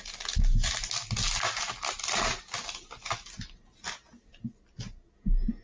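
A foil trading-card pack being torn open, its wrapper crinkling in a dense crackle for about four seconds. Then a few light clicks and a low thump as the cards are handled.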